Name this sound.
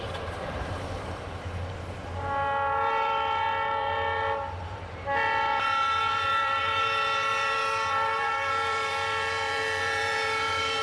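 freight train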